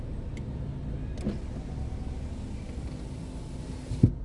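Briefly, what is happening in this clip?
Car engine idling, heard from inside the cabin.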